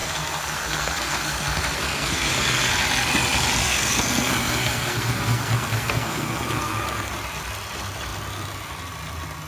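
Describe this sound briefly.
Hornby APT OO-gauge model train running on its track, with the motor whirring and the wheels rattling over the rails.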